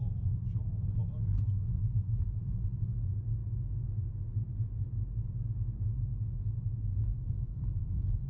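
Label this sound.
car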